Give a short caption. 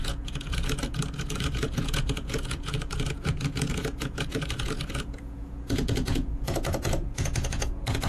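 Typing on a Vortex Poker 3 60% mechanical keyboard with tactile Cherry MX Brown switches, OEM-profile ABS keycaps and a steel case: a steady patter of key clicks with a few short pauses.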